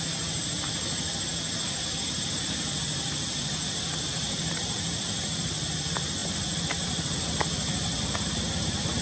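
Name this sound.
background noise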